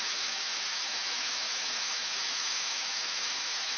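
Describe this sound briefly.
Atlas Copco ZR 400 two-stage oil-free screw air compressor running loaded at about 7.5 bar, a loud, steady, high hiss.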